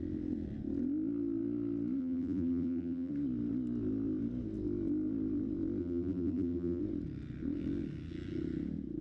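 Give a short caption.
Dirt bike engine heard from on board, revving up and down continually as it is ridden along a rough trail, with several short dips in pitch and level as the throttle is eased.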